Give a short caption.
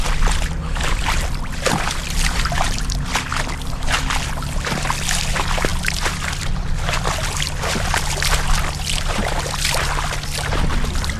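Two people in gumboots wading through shallow floodwater, a continuous irregular run of sloshing, splashing steps with water pouring off the boots.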